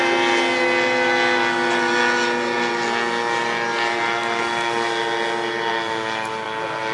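Radio-controlled scale model Cessna flying overhead, its engine and propeller giving a steady droning tone. The tone drops slightly in pitch right at the start, then holds steady and slowly fades.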